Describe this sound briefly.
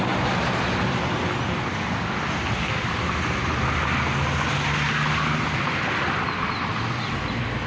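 Steady motor traffic noise, a continuous wash of passing vehicles with slow rises and falls as they go by.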